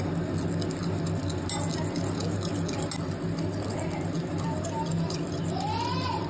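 A metal fork beating raw eggs in a ceramic bowl, with quick rapid clicks and clinks of the tines against the bowl, two of them sharper. A steady low hum runs underneath.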